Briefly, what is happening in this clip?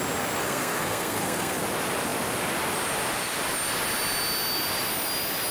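Swiwin SW220B model jet turbine starting and running.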